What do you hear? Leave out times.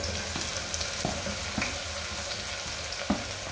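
Chopped onions sizzling in hot oil in a pressure cooker as they are dropped in by hand: a steady hiss with a few small pops.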